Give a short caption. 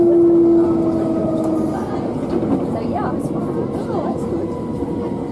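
Interior of a Southern Class 377 Electrostar electric multiple unit on the move: the traction motors whine in several steady tones that ease slowly down in pitch over the rumble of wheels on rail.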